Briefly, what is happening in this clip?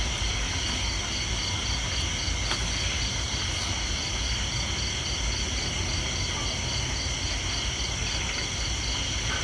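Night insect chorus: several steady high-pitched trills at different pitches, one of them pulsing evenly, over a faint low rumble.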